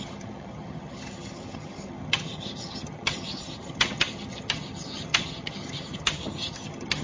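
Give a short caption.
Chalk writing on a chalkboard: scratchy strokes broken by sharp, irregular taps of the chalk on the board, sometimes several in quick succession.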